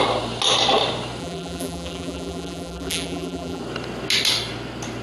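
Light clinks and taps of utensils and dishes on a kitchen counter, about seven short knocks spread out, with a pair close together a little past halfway.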